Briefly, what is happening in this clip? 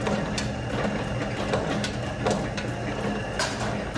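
Mechanical power presses punching a metal motorcycle seat base.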